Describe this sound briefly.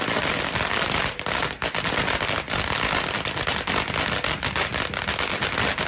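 A long string of firecrackers going off in a continuous rapid crackle of bangs.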